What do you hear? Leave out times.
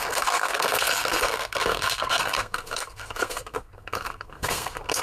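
Thin clear plastic packaging tray crinkling and crackling in irregular bursts as an action figure is pried and pulled out of it.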